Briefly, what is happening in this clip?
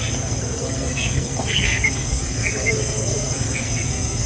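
Amazon rainforest ambience: a steady high-pitched insect drone under scattered bird calls, including short rising chirped phrases repeated several times and fowl-like calls.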